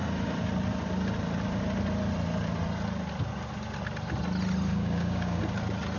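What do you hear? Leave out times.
Golf cart engine running steadily as the cart drives across the field.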